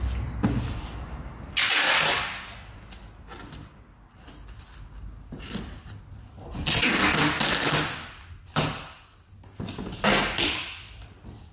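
Packing tape ripped off the roll in three loud pulls a few seconds apart, the middle one longest, with softer tape and cardboard handling noises between, as a cardboard box is taped shut.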